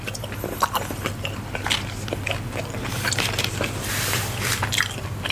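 Close-miked biting and chewing of teriyaki turkey jerky: many small wet clicks and crackles of the dried meat being worked in the mouth, with a brief hiss about three and a half seconds in.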